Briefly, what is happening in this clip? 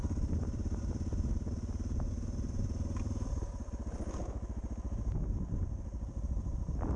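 Suzuki DR650 single-cylinder four-stroke engine running as the motorcycle rides slowly over gravel, heard from a helmet-mounted camera.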